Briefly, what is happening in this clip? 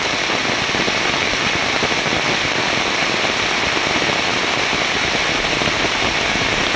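Heavy rain pouring steadily in a dense, even hiss.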